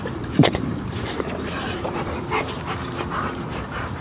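A dog panting, with a faint whimper near the middle, and a single sharp knock about half a second in.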